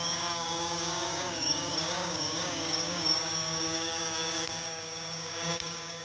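Quadcopter drone's propellers whining in a low hover just after takeoff, the pitch wavering up and down as the motors adjust, with a steady high tone above. Two short clicks come near the end.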